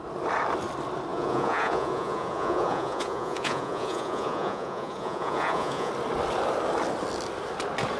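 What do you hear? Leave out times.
Skateboard wheels rolling over rough asphalt, broken several times by sharp clacks of the board popping and landing.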